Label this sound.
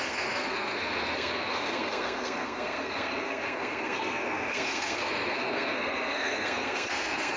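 train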